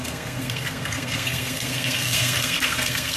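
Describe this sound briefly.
Hot oil sizzling in a wok as an egg is fried.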